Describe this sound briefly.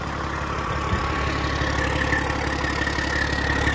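Detroit Diesel Series 60 12.7-litre non-EGR DDEC IV inline-six diesel engine running on a test stand.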